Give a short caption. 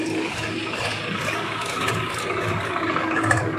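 Diesel engines of a JCB 3DX backhoe loader and a Mahindra tractor running with a steady hum, while the backhoe loads soil into the tractor's trailer, with scattered light rattles and clicks.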